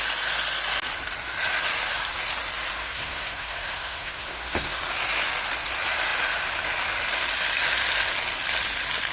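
Whole eggplants frying in hot oil in a kadhai, sizzling with a steady high hiss as they are turned over. There is one brief knock about four and a half seconds in.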